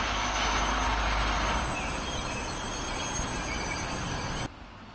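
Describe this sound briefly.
Freight train of tank wagons, hauled by an electric locomotive, rolling slowly into the station with its wheels squealing in steady high-pitched tones.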